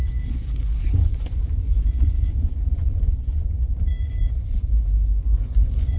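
A steady low rumble, with a few brief faint high chirps over it.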